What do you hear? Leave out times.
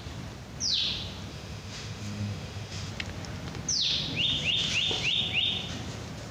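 A bird chirping.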